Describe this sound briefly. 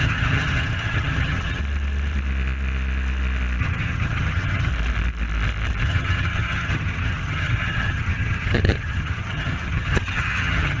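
Superkart engine heard from on board while lapping, its pitch rising and falling repeatedly with throttle, over wind rush.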